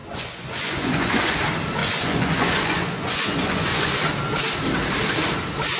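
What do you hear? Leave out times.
Automated lemon bagging line running.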